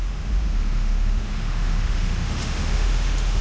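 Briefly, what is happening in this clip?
Wind buffeting the microphone of a camera on a moving car's roof, a heavy fluctuating rumble, over a steady hiss of tyres on wet pavement.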